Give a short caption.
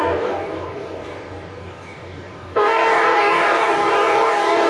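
Amtrak passenger train passing close by at speed.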